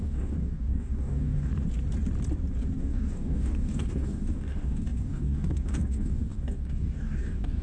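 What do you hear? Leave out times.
Jeep engine running in low gear as it crawls over a rough dirt trail, a steady low rumble with scattered rattles and knocks from the vehicle bouncing over bumps.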